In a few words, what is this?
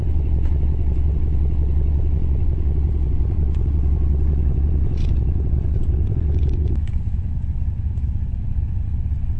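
truck engine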